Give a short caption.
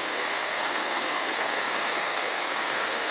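Mountain river running over shallow rocky riffles: a steady, hissing rush of water.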